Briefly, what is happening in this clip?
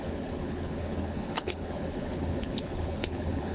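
A few light, scattered clicks and taps from a plastic-bodied smartphone being handled and fitted back together, over a steady low hum.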